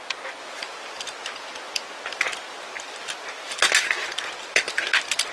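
Small 4 mm beads clicking against one another as the beadwork is handled and shaped: scattered light ticks, with a quick run of louder clicks about three and a half seconds in.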